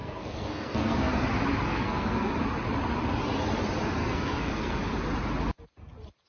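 Steady road traffic noise from a city street, stepping up in level about half a second in and cutting off abruptly near the end.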